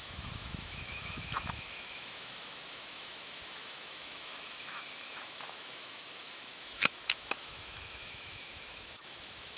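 Outdoor forest ambience on a handheld camera microphone. Deep, irregular rumbling and handling noise runs for the first two seconds, then a steady faint hiss with a faint high trill that comes and goes a few times. Three sharp clicks come in quick succession about seven seconds in.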